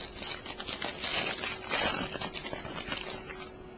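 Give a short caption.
Plastic wrapper of a trading-card pack crinkling and crackling as it is pulled open and the cards are handled.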